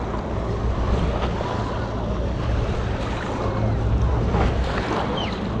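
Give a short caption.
Water splashing and lapping around a stand-up paddleboard on the sea as it is paddled, with wind rumbling on the action-camera microphone.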